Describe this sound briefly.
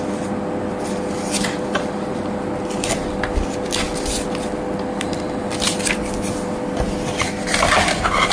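Paper rustling and crinkling as a phone box's folded paper user guide and leaflets are handled.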